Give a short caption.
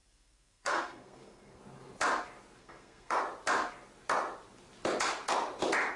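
A slow clap.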